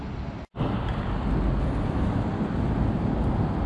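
Outdoor street noise: a steady low rumble of road traffic and wind, cutting out for a moment about half a second in.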